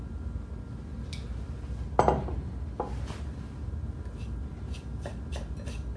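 A bowl set down on a wooden cutting board with a knock about two seconds in, followed by a smaller knock. Then scattered light clinks and taps from small metal prep bowls as garnish is picked from them by hand.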